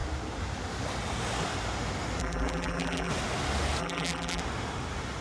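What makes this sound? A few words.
ocean waves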